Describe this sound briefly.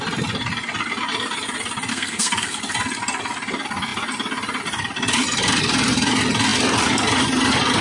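Diesel engine of an ACE pick-and-carry mobile crane running under load as it hoists a bundle of concrete railway sleepers.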